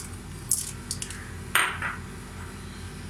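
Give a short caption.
Stainless steel bowl clinking and knocking a handful of times as it is handled and ingredients are dropped in, over a steady low hum.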